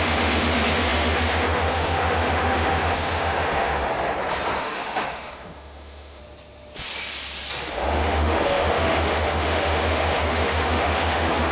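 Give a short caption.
Concrete block-making machine and its plant running loudly, with a fast, even low pulsing from the vibrating mould.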